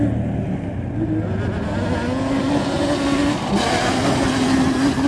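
Yamaha Banshee 350's twin-cylinder two-stroke engine revving up and down as the quad rides past, louder about two thirds of the way in as it comes closest.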